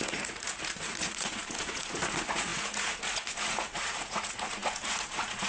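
Crinkling and rustling of a large diamond painting canvas and its paper release sheet as they are rolled up by hand, a steady run of small crackles.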